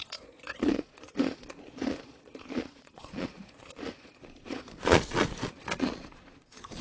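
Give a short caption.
Carbonated ice being bitten and chewed.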